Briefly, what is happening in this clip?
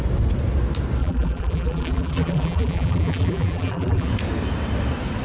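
Street ambience: a low rumble of road traffic, mixed with handling noise from a phone rubbing against netting and fabric, and a few sharp clicks.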